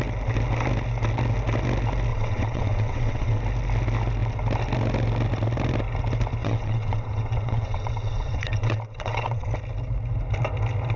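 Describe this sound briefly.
Steady low wind rumble and road vibration on a bicycle's handlebar-mounted GoPro Hero 4 as it rolls along, with frequent sharp knocks as the wheels jolt over the brick and asphalt street.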